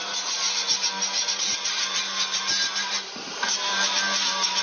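Cordless angle grinder with a flap disc grinding the edges of a drilled steel plate: a steady motor hum under a harsh scraping hiss. The disc lifts off the metal briefly about three seconds in, then grinds on.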